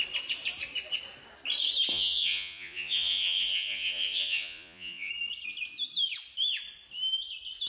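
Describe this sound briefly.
Two clowns imitating birdsong with their own mouths: a long run of rapid high chirps, trills and warbling whistles, broken by short pauses.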